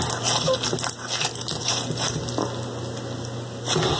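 Pink slime squeezed and stretched between bare hands, giving faint, irregular little crackles and pops.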